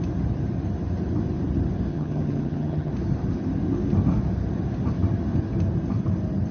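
TTC Bombardier Flexity Outlook streetcar in motion, heard from inside the passenger cabin: a steady low rumble of the car running along the rails.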